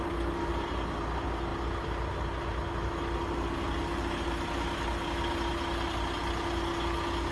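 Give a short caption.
Heavy truck engine idling steadily with an even, fast low pulsing.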